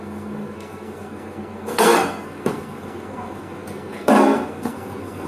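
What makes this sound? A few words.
toy cricket bat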